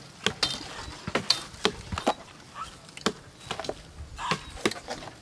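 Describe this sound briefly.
Cork being cut and stripped from a cork oak with hatchets.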